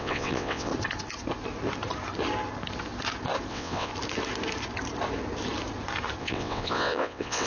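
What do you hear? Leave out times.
Close-miked chewing and crunching of shell-on shrimp, with wet mouth sounds and a steady run of small crackles.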